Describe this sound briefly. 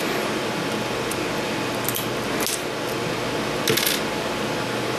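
Small brass padlock being picked with a bent-wire pick and tension wrench: light metallic clicks and scrapes from the pick working in the keyway, coming in bunches.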